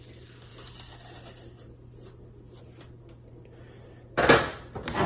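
Adhesive serial-number sticker being scratched at and peeled off the plastic body of an espresso machine: faint rubbing and scratching, then a louder rasping scrape about four seconds in that lasts over a second.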